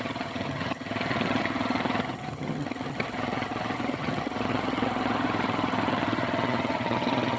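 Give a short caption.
Car engine and road noise heard from inside the cabin while driving, a steady drone throughout.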